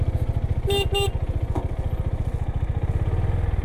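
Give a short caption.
KTM 390 Adventure's single-cylinder engine running under way with wind rush.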